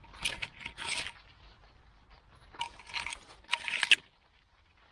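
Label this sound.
leaves rustling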